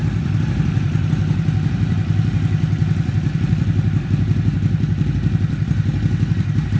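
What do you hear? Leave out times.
Ducati Hypermotard 950's 937 cc L-twin idling steadily through an SC Project S1 slip-on muffler, with no revving.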